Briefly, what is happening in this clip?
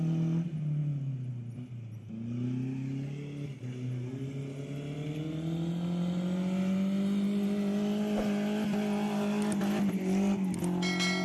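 Off-road buggy's engine revving up and falling back again and again as it is driven hard over a dirt course.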